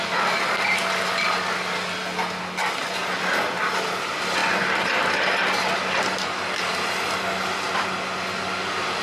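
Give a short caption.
Heavy construction machinery running steadily with a constant low hum, with scattered knocks and clanks.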